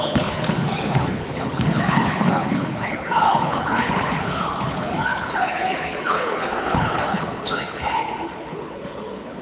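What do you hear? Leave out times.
Basketball game in a gym: a basketball dribbling and bouncing on a hardwood court, with spectators and players talking and calling out in the echoing hall.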